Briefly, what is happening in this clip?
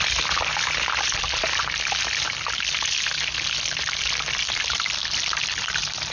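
Hot oil sizzling and crackling around a whole chicken deep-frying in a wok, with hot oil ladled and poured over the bird.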